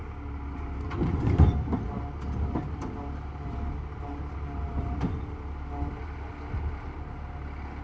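Garbage truck engine running steadily, with a few scattered clanks and knocks, the loudest about one and a half seconds in.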